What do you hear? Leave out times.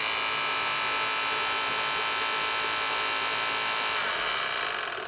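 Dyna-Glo Delux 50,000 BTU kerosene forced-air (salamander) heater starting up.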